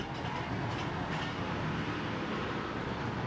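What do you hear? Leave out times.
Pakistan Railways passenger coaches rolling slowly past at close range as the train departs. There is a steady rumble of wheels on the track.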